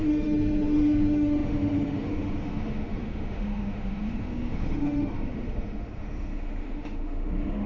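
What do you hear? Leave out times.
Mercedes-Benz Citaro city bus idling at a standstill: a steady, loud hum over a low rumble.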